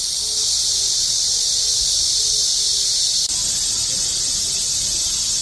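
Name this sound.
insects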